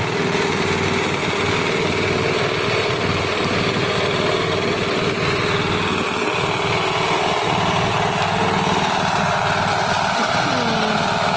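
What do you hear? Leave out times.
Small engine of a portable cement mixer running steadily at a constant speed.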